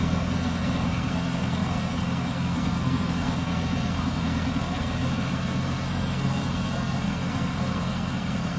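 Diesel engine of a heavy TMT cargo truck running steadily under load as the truck crawls up a steep mud slope on chained tyres.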